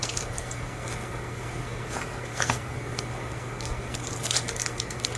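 A trading-card pack being torn open and its cards handled: a few short, scattered rustles and crinkles of wrapper and card stock, over a steady low hum.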